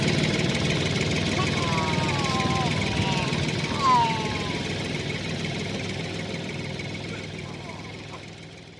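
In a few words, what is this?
tractor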